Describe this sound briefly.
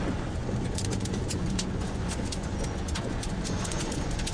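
Heavy rain pelting a moving car's roof and windshield, heard from inside the cabin over the car's steady low drone.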